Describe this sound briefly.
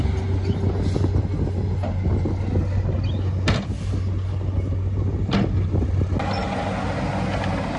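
Heavy construction machine's diesel engine running steadily with a low drone, over it a whine that slowly shifts up and down in pitch.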